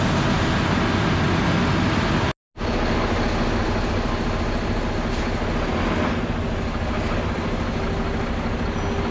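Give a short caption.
Concrete mixer truck's diesel engine running steadily.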